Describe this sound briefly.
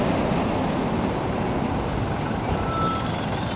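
Prison van driving slowly past.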